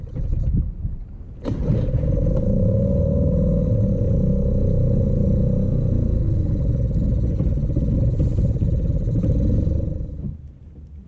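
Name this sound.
boat motor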